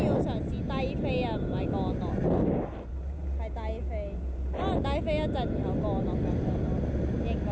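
Steady rumbling wind rushing over a camera microphone during a tandem paraglider flight, with a person's voice breaking through in short stretches.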